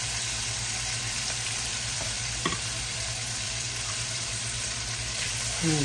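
Shrimp with green pepper and onion sizzling steadily in a hot nonstick wok as they are stirred with a spatula, with one light knock a little under two and a half seconds in.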